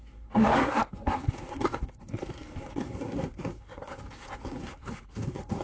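Irregular scraping and rustling from handling work at a wallpapered wall from a stepladder, with a louder scrape about half a second in.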